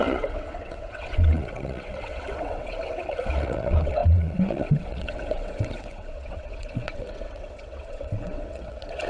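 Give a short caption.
Muffled underwater sound through a submerged camera: water moving and gurgling around the housing, with a steady hum in the background.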